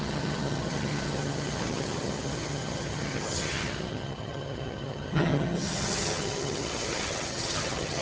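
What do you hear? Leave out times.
A 1 kW fiber laser cutting machine cutting sheet steel: the cutting head's gas jet gives a steady hiss.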